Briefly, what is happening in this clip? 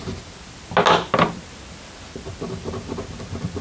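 Wax crayon rubbing on paper in quick short strokes.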